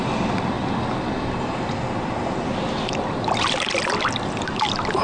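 Water splashing around a flathead catfish held by the lower jaw at the water's edge: a short burst of splashes and drips a little past halfway, then one more near the end, over steady background noise.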